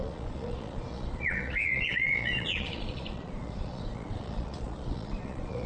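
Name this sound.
bird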